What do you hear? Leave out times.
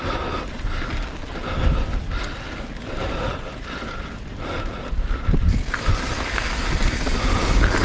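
Mountain bike rolling over a dirt trail, tyres on dirt with wind on the microphone.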